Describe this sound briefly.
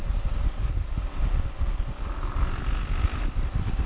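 BMW R1100GS motorcycle's boxer-twin engine running while riding, under steady wind rushing over the microphone.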